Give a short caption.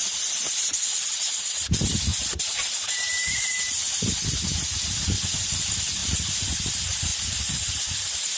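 A steady, high-pitched hiss.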